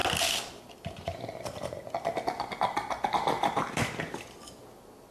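Crushed ice and ice chunks sliding and rattling out of a plastic blender jar onto a paper plate, with a sharp knock about four seconds in as the upturned jar meets the plate.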